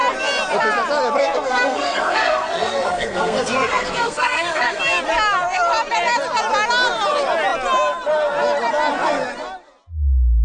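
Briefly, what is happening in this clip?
Crowd chatter: many voices talking and calling out at once, close around.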